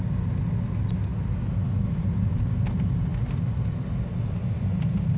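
Car cabin noise while driving: a steady low rumble of engine and road noise heard from inside the moving car.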